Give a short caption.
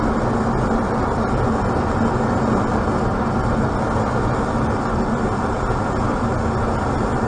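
Propane gas burner flame burning with a steady low rushing noise and a faint hum, fed at reduced inlet pressure of about 6 to 8.5 inches water column.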